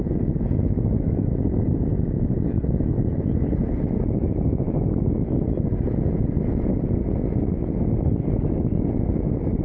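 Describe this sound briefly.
Steady, loud wind rushing over the microphone of a camera riding on a paraglider wing in flight, with a faint thin steady tone running under it.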